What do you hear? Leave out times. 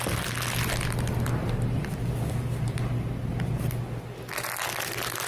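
Umbrella canopy rustling and crinkling as a puppy noses and pushes against it, in two spells.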